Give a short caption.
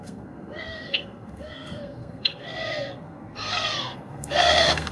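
Birds calling: a run of about five pitched calls, each louder than the last, with the last the longest and loudest. Short high chirps sound on and off throughout.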